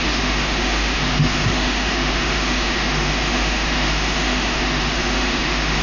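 Steady electrical mains hum made of several even tones over faint hiss, with two soft low thumps about a second in.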